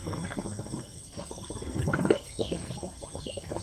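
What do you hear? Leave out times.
Chicks peeping in many short, high, falling chirps, over louder scuffing and rustling sounds.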